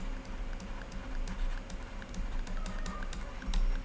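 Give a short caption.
Stylus on a tablet screen during handwriting: a run of faint, irregular small clicks and taps.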